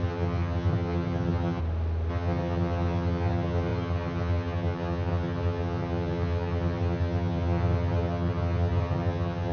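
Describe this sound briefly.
Cessna 172's four-cylinder piston engine and propeller running at takeoff power, heard from inside the cabin as a loud, steady drone through the takeoff and climb-out.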